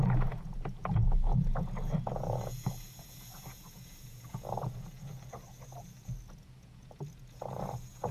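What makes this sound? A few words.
water on hull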